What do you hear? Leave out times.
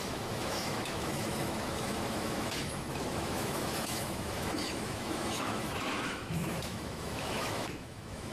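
Metal spatula and tools knocking and clinking against a fish-shaped kamaboko mould and the work table as surimi paste is smoothed.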